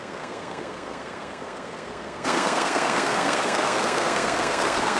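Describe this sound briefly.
Small mountain creek running over rock: a steady rush of water.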